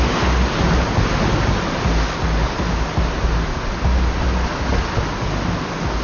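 Sea surf breaking and washing over coastal rocks, a steady rushing wash, with wind buffeting the microphone in uneven low gusts.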